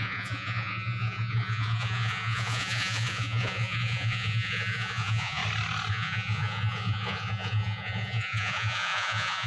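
Swaraj 855 tractor's three-cylinder diesel engine running at a steady speed, a low even drone. From about halfway through, the drone starts to pulse unevenly.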